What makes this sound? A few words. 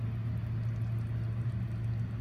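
hum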